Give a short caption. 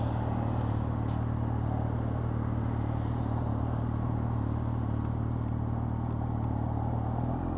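Yamaha FZ8's inline-four engine running at low revs through slow traffic.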